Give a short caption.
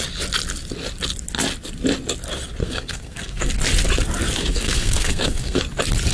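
Close-miked eating sounds: biting and chewing spicy shredded chicken, beef-tendon satay and rice, with many sharp wet clicks and scrapes.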